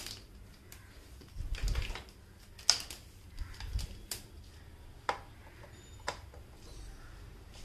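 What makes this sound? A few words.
handling noise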